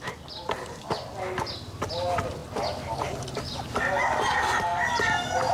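Wooden garden rake scraping and knocking through loose, freshly tilled soil, breaking up clods. A rooster crows for about two seconds near the end.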